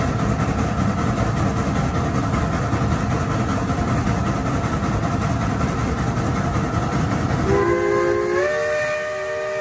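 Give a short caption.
A loud, steady rushing noise from the moving steam train.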